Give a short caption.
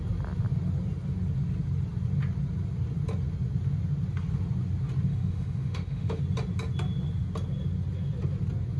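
Steady low roar of a high-pressure gas burner heating a large iron tawa, with faint sizzling on top.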